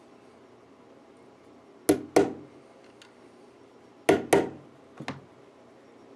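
Sharp wooden knocks in pairs: two about two seconds in, two more about two seconds later, then a fainter pair. A small pointed hand tool is being worked into the side of a wooden fretboard to make pilot dimples for the side-dot drill bit.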